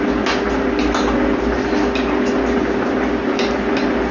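Metal spoon scooping budae-jjigae stew from a pot, giving a few light clicks and clinks against the pot, over a steady low hum.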